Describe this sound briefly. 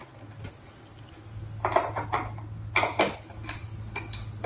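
Hand screwdriver turning small screws into wooden display panels.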